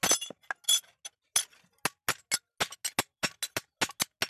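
Hammer blows on a metal strip being bent around a metal pipe clamped in a bench vise: a rapid run of sharp metallic clinks, about four to five a second, with a short pause near the middle.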